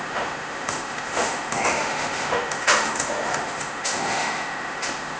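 Stylus on a drawing tablet while handwriting: a sharp tap about a third of half a second in, then scattered short scratchy pen strokes, over a faint steady high-pitched tone.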